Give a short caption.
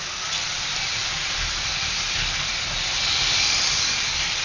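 Model railway train, a model class 56 diesel locomotive hauling container wagons, running on the layout's track.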